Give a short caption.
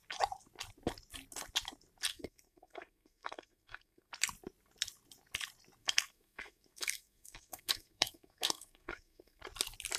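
Close-up chewing and biting of fried chicken, with wet mouth smacks and clicks and the sound of fingers pulling the meat apart.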